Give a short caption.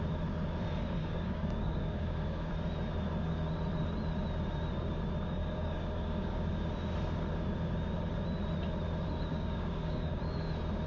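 Motorcycle engine running steadily while riding along a road, with road and wind noise.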